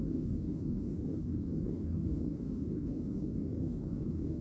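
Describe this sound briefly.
Cabin noise of a Boeing 737-700 climbing out after takeoff: its CFM56-7B jet engines at climb power, heard through the fuselage as a loud, steady, deep rumble.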